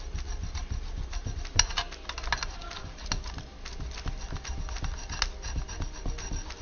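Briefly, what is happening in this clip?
Block of paneer being grated on the fine side of a stainless steel grater: a quick, irregular run of dry scratchy rasping strokes.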